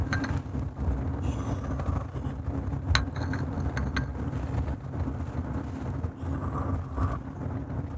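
Steady low engine and road rumble inside a moving vehicle's cabin, with a few scattered short clicks.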